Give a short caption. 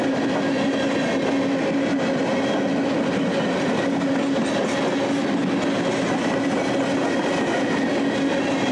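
Freight train's flatcars rolling past: a steady, loud rumble and clatter of steel wheels on rail, with a constant hum running through it.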